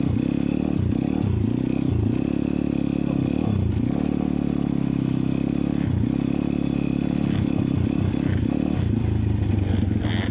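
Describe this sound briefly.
PitGang 140XD pit bike's single-cylinder four-stroke engine running under way, its revs rising and falling with the throttle.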